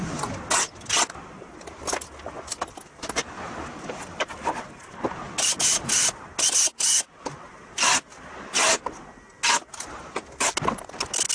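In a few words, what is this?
power tool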